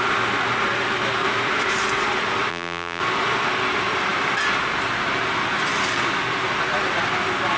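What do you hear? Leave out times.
Steady drone of steam boiler plant machinery.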